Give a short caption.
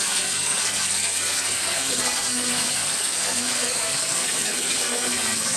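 Oxy-fuel cutting torch on a portable track-mounted cutting machine, hissing steadily as its flame and oxygen jet cut through mild steel plate.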